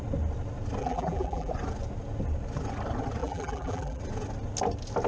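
Steady low rumble of wind and water around a small inflatable boat at sea, with a sharp knock near the end followed by a couple of lighter knocks.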